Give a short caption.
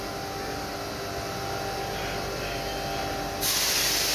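A Sydney Trains electric train standing at the platform, its onboard equipment humming steadily in several tones.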